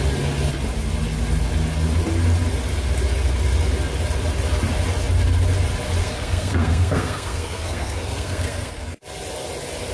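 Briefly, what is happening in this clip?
Vegetables for aviyal cooking in an open pan on a gas stove: a steady sizzling hiss with a low rumble underneath.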